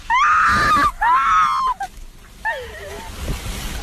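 A person screaming in fright inside a car during a tornado: two long, very high-pitched cries of about a second each, then a shorter cry falling in pitch. Beneath them runs a steady low rumble of storm wind and rain against the car.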